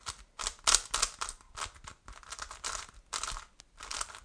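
X-Man Galaxy V2 megaminx being turned by hand: a run of quick plastic face turns, each a short rasping click, about three a second. The puzzle is new and factory-lubricated, so the turns sound smooth.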